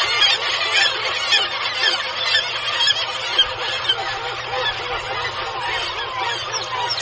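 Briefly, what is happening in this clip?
A cliff colony of black-legged kittiwakes calling: a dense, continuous din of many overlapping calls.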